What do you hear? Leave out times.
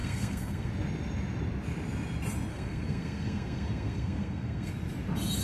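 A cut of freight cars rolling slowly on the yard track, shoved from the far end: a steady low rumble of steel wheels on rail, with faint wheel squeals a few times.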